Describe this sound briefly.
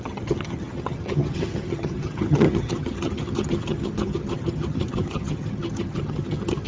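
Guinea pigs chewing fresh cilantro: a faint, steady run of small, quick nibbling clicks, with a few louder clicks here and there.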